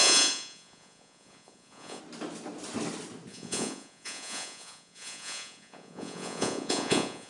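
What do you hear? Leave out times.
Loose white wooden shelf panels being pushed and rubbed by a toddler's hands, knocking and scraping against each other and the tile floor.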